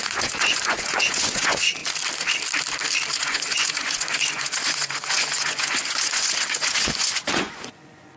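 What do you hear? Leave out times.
Pen scratching hard and fast across notebook paper in dense, crackly strokes.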